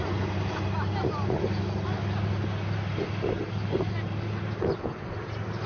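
Steady low hum of an idling vehicle engine, with wind noise on the microphone and brief snatches of people's voices a few times.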